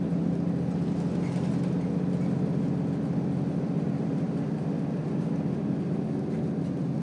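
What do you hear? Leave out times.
Steady engine drone of a moving vehicle, its pitch shifting a few times as it goes.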